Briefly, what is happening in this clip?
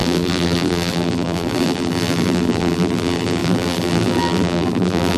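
Freight train running at speed, heard from aboard one of its cars.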